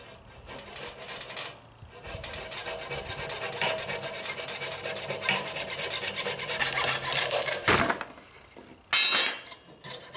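Coping saw cutting through a wooden axe handle just below the head, in quick back-and-forth rasping strokes that start faint, grow louder, and stop about eight seconds in. Two short, louder scraping bursts follow near the end.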